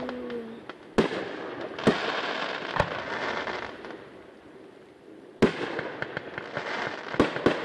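Fireworks display: aerial shells bursting with sharp bangs about once a second, each followed by crackling. There is a lull around the middle, then one loud bang and a quick run of smaller cracks near the end.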